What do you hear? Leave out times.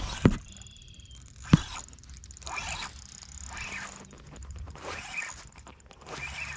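Handling noise from an angler working a fishing rod and reel.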